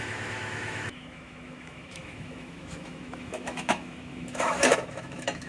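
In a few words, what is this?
car engine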